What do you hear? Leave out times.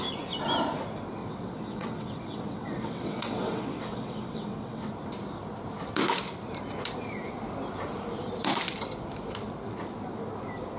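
Smith & Wesson M&P R8 CO2 air revolver firing pellets double action.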